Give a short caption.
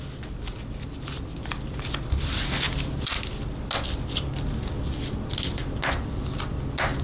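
Paper banknotes being folded and creased by hand: soft rustling broken by a series of sharp, crisp snaps.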